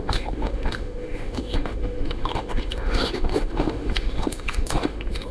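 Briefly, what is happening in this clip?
Close-miked eating sounds: frequent sharp cracks and crackles of prawn shell being peeled and bitten, with chewing and sucking, over a faint steady hum.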